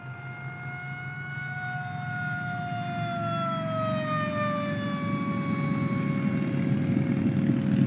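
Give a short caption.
HobbyKing Darkwing RC plane's electric motor and propeller whining in flight.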